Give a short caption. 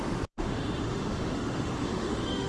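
Steady rushing of a mountain stream.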